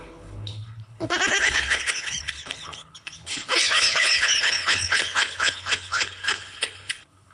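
A woman laughing in two bouts of rapid, high-pitched 'ha-ha' pulses, the second longer and trailing off, at a mishap: a wine bottle just smashed open and spilled.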